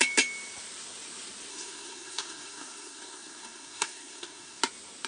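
Chopped vegetables sizzling in hot oil in an Instant Pot's metal inner pot on sauté mode. Near the start, a knife scraping them off a wooden cutting board knocks twice against the pot, one knock ringing briefly; afterwards a spoon stirs the vegetables, clicking against the pot now and then.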